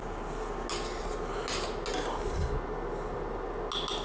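A few light, scattered clinks of kitchen utensils against a stainless steel pan and a small porcelain jug, with a sharper pair of clinks near the end.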